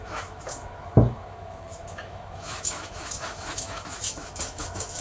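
Spalter brush swishing quickly back and forth over a fabric lampshade, blending in a coat of metallic gold paint, in short brushing strokes about three a second. One dull thump about a second in.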